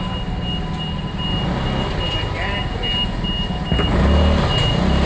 Hulin St., Xinyi Dist. - Traditional markets
7 November 2012, 06:46